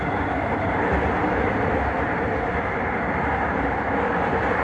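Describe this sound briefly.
Vancouver SkyTrain car running at speed on its elevated guideway, heard from inside the car: a steady rumble of wheels on rail with a steady hum from the linear induction motor drive.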